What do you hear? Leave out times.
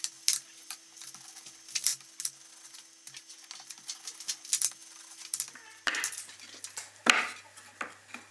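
Band saw running with a steady whine.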